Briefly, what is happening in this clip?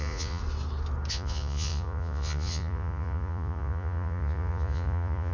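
Steel clinks and knocks as a square steel table leg with a caster is turned and set on the perforated steel top of a fixture welding table, with loose bolts and washers rattling.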